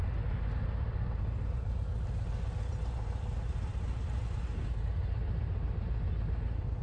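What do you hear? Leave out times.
2020 Indian Challenger's liquid-cooled V-twin engine idling steadily with a deep rumble.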